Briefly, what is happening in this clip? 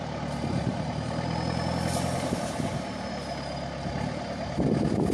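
Toyota Land Cruiser engine running as the 4x4 crawls through brush off-road.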